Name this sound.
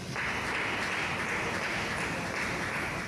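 applause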